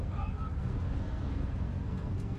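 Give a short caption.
Steady low rumble of street and riding noise with a pickup truck's engine running close alongside.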